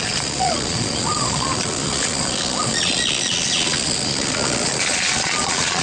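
Outdoor ambience: a steady, high insect drone with a few short, faint chirping calls and a quick run of four chirps about two and a half seconds in.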